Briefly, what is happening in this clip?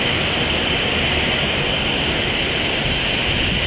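E7-series Shinkansen train slowing into a station platform.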